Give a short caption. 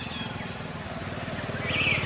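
Outdoor birds chirping over and over, many short falling calls overlapping.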